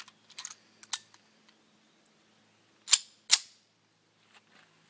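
Two sharp pistol shots from a Colt 1903 Pocket Hammerless in .32 ACP, about half a second apart, after a few light handling clicks. The quick second shot shows that the 60 grain handload fired, cycled the slide and fed the next round.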